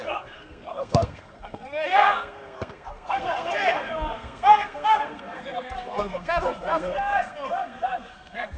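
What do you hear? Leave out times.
Men shouting in Serbian across a football pitch, several voices calling out in overlapping bursts.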